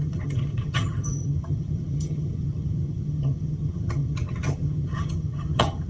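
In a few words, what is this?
handling clicks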